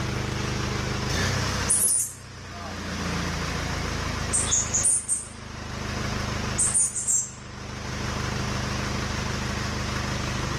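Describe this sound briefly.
Isuzu Elf truck's diesel engine idling steadily, running again after an engine wash.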